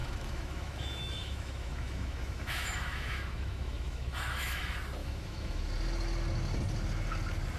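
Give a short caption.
Diesel engine of a semi-trailer truck running at low speed through a slow manoeuvre, a steady low rumble.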